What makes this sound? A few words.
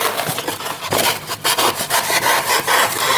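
knife cutting cardboard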